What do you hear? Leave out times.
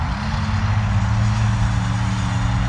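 An engine running steadily.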